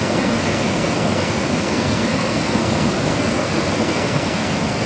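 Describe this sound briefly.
Waterfall: a steady, unchanging rush of falling water.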